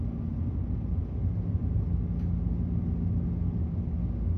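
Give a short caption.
JR 113-series electric train heard from inside the carriage, running and slowing toward a station stop.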